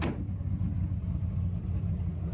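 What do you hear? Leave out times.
The 1955 Chevrolet 3100's twin-turbo 383 stroker V8 idling with a steady low rumble.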